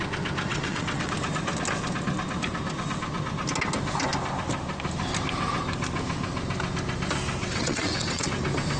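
Pickup truck engine idling, heard from inside the cab, with a steady rapid knocking running through it: a noise the owner says shows why the engine needs replacing. A few sharp clicks come about three and a half seconds in and again near the end.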